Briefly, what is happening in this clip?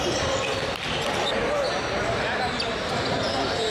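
Basketball game in a large gym: steady chatter from players and spectators echoing in the hall, with a basketball bouncing on the hardwood floor.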